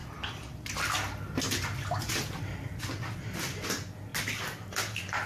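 Footsteps splashing on a flooded, wet tile floor: irregular wet slaps and splashes, over a faint steady low hum.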